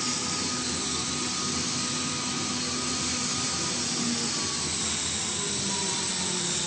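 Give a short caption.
RX-200 vacuum emulsifier homogenizer mixer running: a steady loud machine drone with several held hums and a high hiss.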